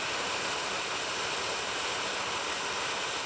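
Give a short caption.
BK 117 helicopter's twin turbine engines running with the rotors turning while it sits on the ground before lift-off. The result is a steady, loud turbine whine with high steady tones over even rotor noise that does not rise or fall.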